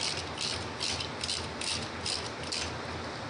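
Hand socket ratchet clicking in short bursts, about two or three a second, as it is swung back and forth to loosen a terminal nut on a golf cart's electric drive motor. The clicking stops about two and a half seconds in.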